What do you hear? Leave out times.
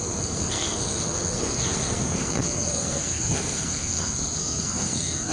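Steady high-pitched drone of insects.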